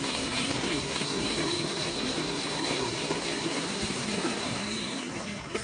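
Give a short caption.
Toilet-paper rewinding machine running steadily with a high whine over its mechanical clatter.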